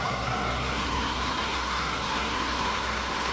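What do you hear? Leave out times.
Caterpillar 3126 inline-six turbo diesel running steadily and smoothly, heard close up under the open hood, with a faint steady whine over the engine note.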